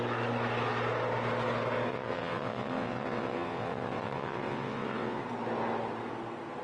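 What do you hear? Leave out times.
Pratt & Whitney PW6000 turbofans of an Airbus A318 running at low thrust as the airliner taxis away. It is a broad jet hiss with a few steady low hums underneath, fading as the aircraft moves off.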